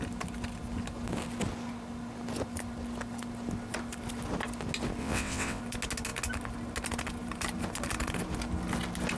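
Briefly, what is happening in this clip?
A tarot deck being shuffled by hand, the cards rubbing and clicking against each other in irregular bursts with short pauses.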